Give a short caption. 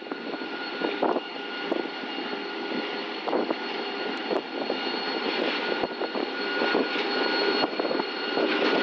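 EMD GT22 diesel-electric locomotive passing close by with a train of empty hopper wagons.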